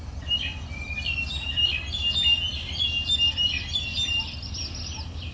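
Birds singing: a run of clear whistled notes, then from about three and a half seconds in, quick repeated chirps, over a low steady rumble.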